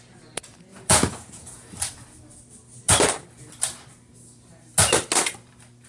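Nerf blaster firing foam darts at a LEGO tower: a run of sharp pops, the three loudest about two seconds apart, with softer pops between them.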